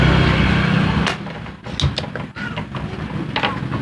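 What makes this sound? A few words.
hum and clicks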